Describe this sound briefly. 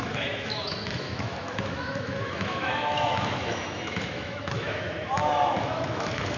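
Voices talking and a basketball bouncing on the court floor, echoing in a large gymnasium, with repeated short thumps of the ball among the talk.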